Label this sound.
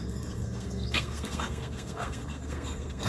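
dog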